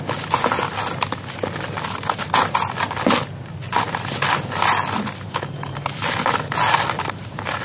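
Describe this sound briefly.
A dry, porous block of cement-bonded gravel crumbling in the hands, its grit and dust trickling and pattering into a plastic tub as dense, irregular crunching and crackling.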